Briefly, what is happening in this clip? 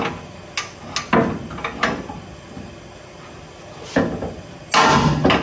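Hand tools working on the bolts of a transmission support bracket.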